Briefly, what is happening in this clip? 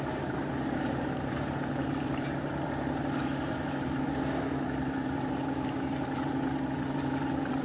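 Marine diesel engine running with a steady hum, mixed with the wash of water.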